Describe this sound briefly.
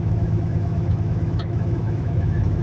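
Truck cab interior on the motorway: the diesel engine runs in a steady low drone with tyre and road noise, and a few short clicks or knocks.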